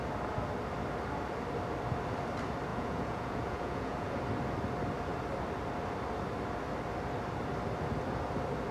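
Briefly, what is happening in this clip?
Steady background room noise with a constant mid-pitched hum running through it.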